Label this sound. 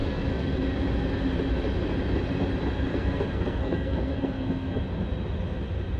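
freight train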